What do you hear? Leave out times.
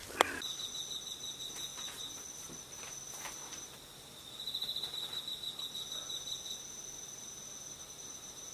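Insects chirping at dawn.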